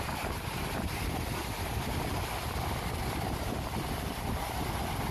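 Wind buffeting the microphone: an uneven low rumble with a steady hiss above it.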